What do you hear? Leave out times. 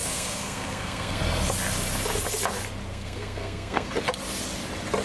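A car idles while its tyre rolls slowly over a row of inflatable vinyl toys and flattens them. Air hisses out first.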